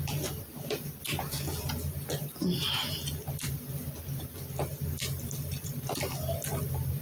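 Metal fork clicking against a glass salad bowl as bites are picked up, about eight irregular sharp clicks, with faint chewing over a steady low hum.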